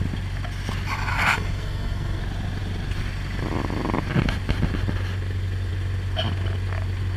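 Cessna 172P's four-cylinder Lycoming O-320 engine running at low taxi power, a steady low drone heard from inside the cabin. A brief sharp rattle comes about a second in, and a few softer knocks follow.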